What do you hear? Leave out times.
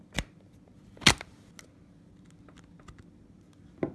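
Plastic clicks and light knocks as a USB cable is plugged into a plug-in power adapter and fitted to an Echo Dot smart speaker. There are a few scattered clicks.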